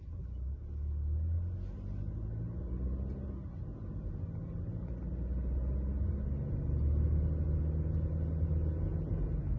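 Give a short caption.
A car being driven, its engine and road noise making a low steady rumble.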